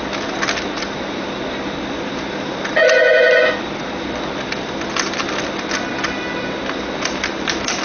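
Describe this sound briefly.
Plastic MF8 mini DaYan 4x4 speed cube being turned, its layers giving scattered light clicks.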